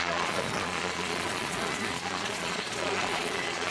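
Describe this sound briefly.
Water running steadily from a tap into the steel bowl of a dough mixer.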